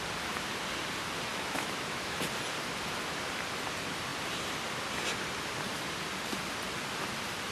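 Steady rushing hiss of forest trail ambience, with a few faint short rustles.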